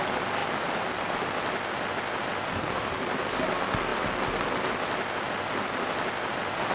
Unnamed Road, Tinos, Greece - Rain
Listening to the rain fall on the village of Volax. Recorded with Zoom by the soundscape team of E.K.P.A. university for KINONO Tinos Art Gathering.
26 July 2018, 13:00